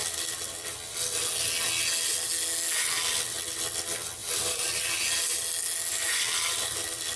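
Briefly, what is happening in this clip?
Five-axis CNC machine's spindle carving solid wood with a long cutter: a steady hum under a harsh cutting rasp that swells and eases with each pass.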